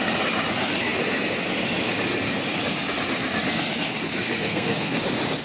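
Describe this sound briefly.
Double-stack intermodal container well cars of a Florida East Coast Railway freight train rolling past close by: a loud, steady rumble of steel wheels on the rails with clickety-clack and a faint high wheel squeal.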